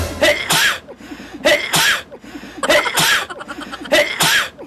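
A man sneezing four times in a row, evenly spaced about a second apart.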